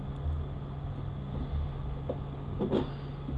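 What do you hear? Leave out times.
Metal tools clinking and tapping while a bushing is worked out of a 6L80E transmission part: scattered light clicks.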